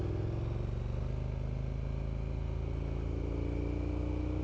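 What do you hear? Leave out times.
Onboard sound of a KTM Super Duke GT's V-twin engine pulling away and riding a lane, its note rising and falling as the revs change.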